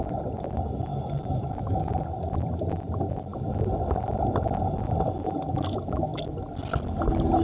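Underwater gurgling and bubbling from divers' exhaled air rising to the surface, heard as a steady, muffled churn with a few scattered clicks.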